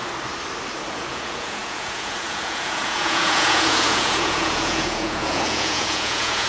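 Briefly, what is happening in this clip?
Road traffic noise.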